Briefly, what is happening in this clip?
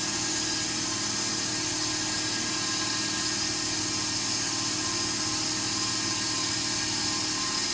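Titan TM20LV mini milling machine's spindle running steadily under load as a milling cutter cuts the edge of an aluminium bar, a constant machine hum with a steady whine over it.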